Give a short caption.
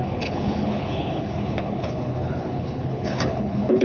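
Metal clutch parts knocking against the flywheel as a clutch disc and pressure plate are worked into place by hand.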